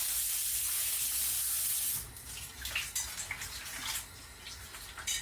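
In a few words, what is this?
water tap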